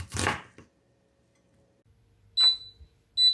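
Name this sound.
knife chopping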